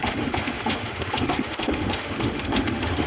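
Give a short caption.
A boat's engine running steadily.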